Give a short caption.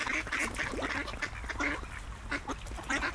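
Ducks quacking continuously, with many calls overlapping.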